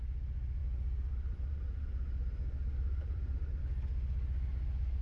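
Can-Am Defender's Rotax HD10 V-twin engine running steadily at about 1850 rpm in low range, holding the side-by-side back on a steep descent with no brake or throttle. A low, even rumble heard from inside the closed cab.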